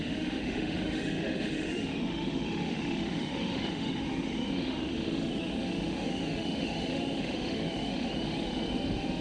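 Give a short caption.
JCB 3DX backhoe loader's diesel engine running steadily under load while the backhoe arm works.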